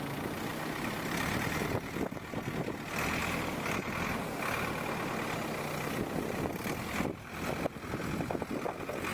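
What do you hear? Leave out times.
1990 Ford 555C backhoe's Ford industrial diesel engine running as the machine drives and maneuvers with its loader bucket.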